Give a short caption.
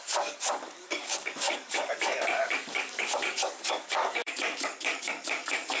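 Knife rapidly chopping fresh coriander and sliced onions on a cutting surface.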